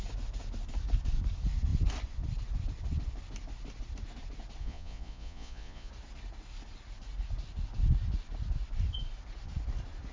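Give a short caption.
Gloved hand rubbing a cloth over the face of a new brake rotor, wiping off the manufacturer's anti-rust oil after a spray of brake cleaner, with dull bumps now and then.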